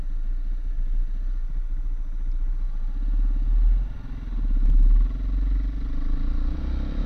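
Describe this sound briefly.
Husqvarna SM510R supermoto's single-cylinder four-stroke engine running under a steady low rumble of wind and ride noise.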